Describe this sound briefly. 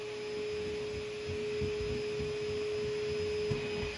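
DeWalt dust-extractor vacuum running with a steady hum and hiss. A claw hammer's head scrapes and rubs along the seams of an OSB subfloor, catching on raised panel edges.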